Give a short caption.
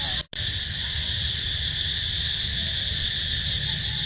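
Dense, steady high-pitched insect chorus, the shrill buzzing of forest cicadas or crickets.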